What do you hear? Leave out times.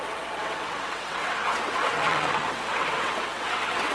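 Ford Transit's engine revving again and again while its rear dual tyres spin on a wet, muddy surface.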